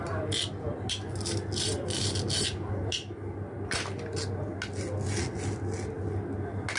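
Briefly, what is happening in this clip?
Plastic toy fruit and vegetable halves joined by velcro being pulled apart with a rasping rip and pressed back together, amid many sharp irregular clicks and taps of the hard plastic pieces.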